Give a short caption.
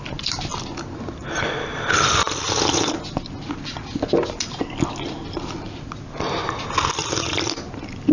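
Close-miked chewing of crunchy food, likely yellow pickled radish (danmuji).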